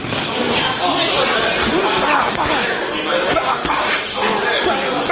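Several voices talking over each other in a gym, with sharp smacks of gloved strikes landing every second or so.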